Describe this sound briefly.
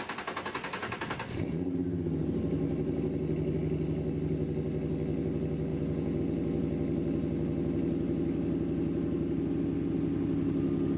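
A car door shuts.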